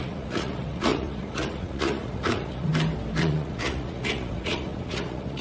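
Knife cutting celery ribs on a plastic cutting board: a steady run of sharp chops, about three a second.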